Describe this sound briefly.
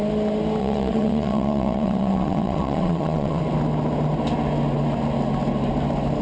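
Turbocharged Volkswagen Corrado race car's engine heard from inside the cabin under hard racing, its note rising and falling as it revs up through the gears and drops on lifting off.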